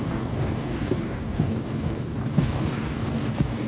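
Heavy knife chopping tuna meat into chunks on a thick wooden chopping block: a dull thud every second or so, over a steady low rumble of wind on the microphone.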